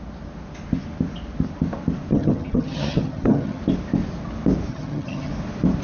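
Marker writing on a whiteboard: an irregular run of short taps as the pen strikes the board stroke by stroke, with a few faint squeaks and a brief scrape.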